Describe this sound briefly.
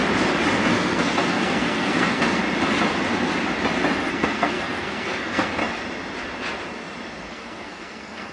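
Freight train of tank wagons rolling past: a steady rumble of wheels on rail with clacking over the rail joints.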